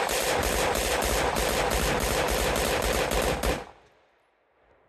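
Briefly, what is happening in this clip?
AR-15 rifle emptying a 60-round drum magazine in a rapid, evenly spaced string of shots.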